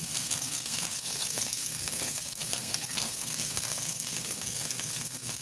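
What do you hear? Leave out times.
Dried salted fish (tuyo) sizzling as it fries in oil in a steel wok, with a metal spatula scraping and clicking against the pan.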